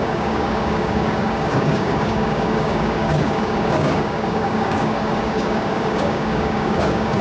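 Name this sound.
metal handling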